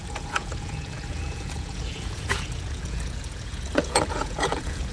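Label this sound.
pouring liquid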